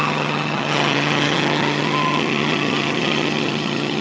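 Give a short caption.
John Deere Gator four-seat utility vehicle's engine running steadily as it drives across grass, with a faint whine rising slowly in pitch.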